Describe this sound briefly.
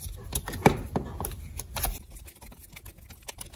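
Flathead screwdriver clicking and scraping in the slotted steel screws of a Rochester Quadrajet carburetor's air horn, with scattered light metal clicks as the screws are backed out and handled.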